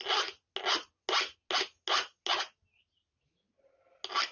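Hand file rasping across the cutting teeth of a chainsaw chain, sharpening them: six quick strokes at about two and a half a second, a pause, then one more stroke near the end.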